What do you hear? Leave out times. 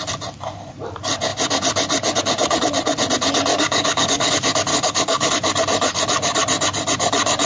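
Pencil scribbling on paper, rapid back-and-forth strokes shading in a square.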